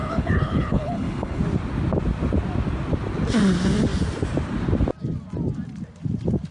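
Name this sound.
surf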